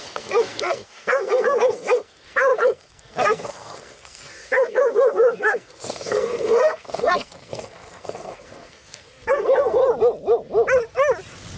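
Laika hunting dog barking in rapid bursts of several barks each, with short pauses between bursts: baying at a badger cornered in its burrow.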